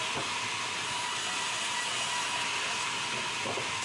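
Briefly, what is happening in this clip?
Sawmill band saw running steadily while small round logs are fed through it lengthwise, with a faint steady whine.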